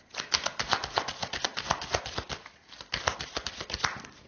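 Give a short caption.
Tarot cards being shuffled and handled by hand.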